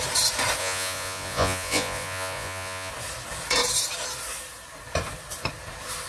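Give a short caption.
Fresh spinach sautéing in olive oil in a stainless steel pot. The sizzle fades as the leaves wilt down, and a stirring utensil knocks against the pot with repeated sharp, irregular clicks.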